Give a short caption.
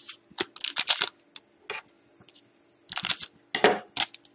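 Foil trading-card pack crinkling as it is handled and snipped open with scissors.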